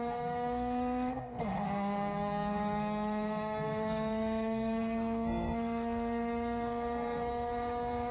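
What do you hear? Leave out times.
Subaru BRZ's 2.0-litre flat-four, fitted with an aftermarket header and catback exhaust, heard from inside the cabin.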